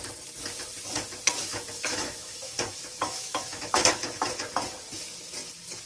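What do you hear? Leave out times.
A spatula stirring and scraping soya chunks around a metal pan in short, uneven strokes, over a light sizzle of frying. They are being dry-fried in their own steam, with no water added.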